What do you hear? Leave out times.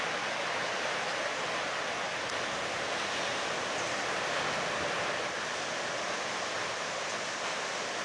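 Strong storm wind rushing steadily, a constant loud noise with no let-up. A few short, sharper bursts stand out.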